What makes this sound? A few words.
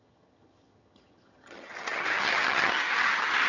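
audience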